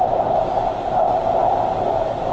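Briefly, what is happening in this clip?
Steady noise inside the cabin of a moving car, an even rush and hum with no distinct knocks or events.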